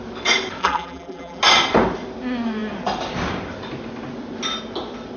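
Knocks and clinks of a fork and ceramic plate on a table, the loudest a sharp double knock about one and a half seconds in, with a light scrape afterwards and a short ringing clink near the end.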